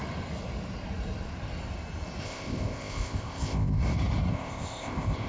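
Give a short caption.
Boeing 747 under tow behind a Douglas aircraft tug: a steady faint high whine over an uneven low rumble that swells now and then.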